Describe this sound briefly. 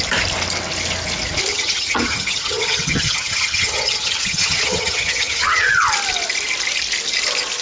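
Tap water running steadily and splashing over hands and fresh turmeric roots into a plastic basket, with a few sharp knocks.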